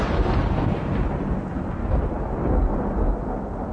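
A long rolling rumble like thunder. Its hiss fades away over the first three seconds while a deep rumble carries on underneath.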